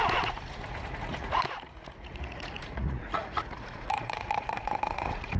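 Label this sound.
airsoft gun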